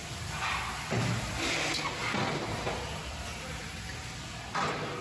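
Factory machinery with a steady low hum, broken by clunks and short hisses. There is a clunk about a second in, a hiss and a sharp click soon after, and another clunk with a hiss about four and a half seconds in.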